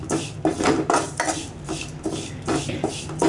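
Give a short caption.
Steel ladle stirring dry rolled oats in a stainless steel pan.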